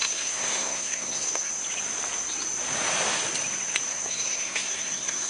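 Forest insects keeping up a steady high-pitched drone. About halfway through there is a brief rustle of leaves and stems, and a few faint clicks and chirps are scattered through it.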